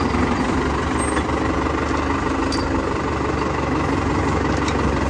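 Tractor engine idling steadily, a low even hum.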